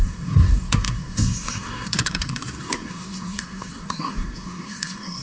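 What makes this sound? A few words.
ambience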